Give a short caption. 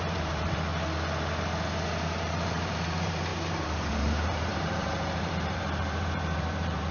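Diesel engine of a crawler bulldozer running steadily under load as it pushes and spreads sand.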